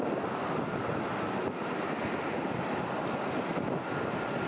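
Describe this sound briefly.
Military jet engines running on a flight line.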